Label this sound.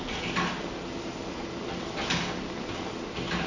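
kitten handling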